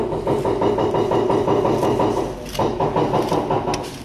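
A motor or engine running with a fast pulsing beat, breaking off for a moment about two and a half seconds in, then running again briefly before stopping near the end.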